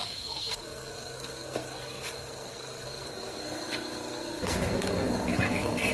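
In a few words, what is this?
wok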